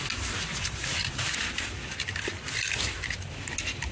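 A few faint clicks and scrapes of a metal pick tool working at the seam of a plastic Mazda key fob housing, prying it apart.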